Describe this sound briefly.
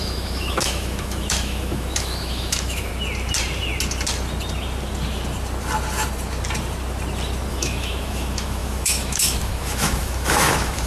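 Sailboat rigging being handled: scattered clicks and clinks of metal fittings on the mast and boom.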